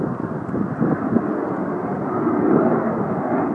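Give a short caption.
Avro Vulcan jet bomber's four Rolls-Royce Olympus turbojets flying past.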